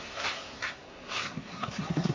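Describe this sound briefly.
A mason's trowel and wooden float scraping over wet cement plaster on the edge of a masonry slab, in a run of short, irregular scraping strokes.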